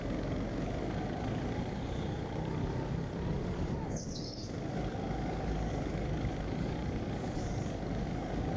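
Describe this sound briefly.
Indoor rental go-kart engine heard from the onboard camera, its pitch rising and falling through the corners. Short high tyre squeals come several times.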